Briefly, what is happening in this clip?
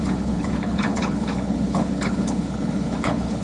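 Tracked excavator's diesel engine running steadily as the machine travels on its steel tracks, with scattered sharp metallic clanks from the tracks and undercarriage.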